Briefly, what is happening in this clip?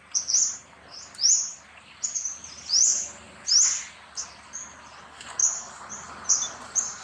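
Small birds chirping.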